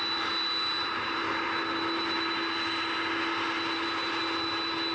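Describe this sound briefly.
Boeing 767 twin jet engines running at taxi power: a steady jet whine with a high whistling tone that holds even throughout.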